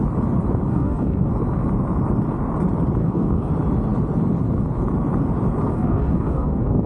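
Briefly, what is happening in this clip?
Steady wind buffeting the microphone and road rumble from a scooter riding along a paved road.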